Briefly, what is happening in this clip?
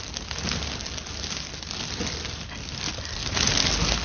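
Clear plastic poly bag softly crinkling and rustling as it is handled and lifted out of a cardboard box.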